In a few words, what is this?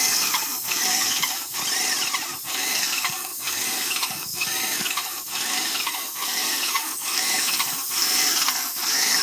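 squeak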